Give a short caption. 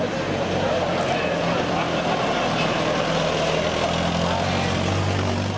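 Engines of vintage rally cars running at low speed as they pass close by, a steady low hum, with the chatter of a crowd of onlookers over it.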